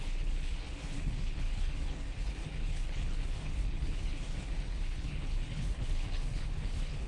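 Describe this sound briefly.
Car cabin noise while driving through heavy rain: a loud, steady low rumble of road and engine noise with rain on the car.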